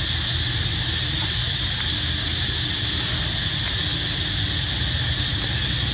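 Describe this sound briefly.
Steady high-pitched insect chorus droning without a break, over a low rumble.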